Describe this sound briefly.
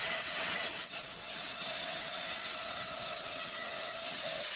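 DCA electric trim router running and cutting into wood with a steady high whine.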